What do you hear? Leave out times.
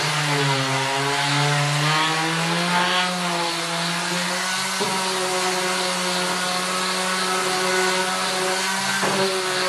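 Electric random orbital sander switching on and sanding a wooden slat: a steady motor hum over the gritty rasp of the pad on the wood.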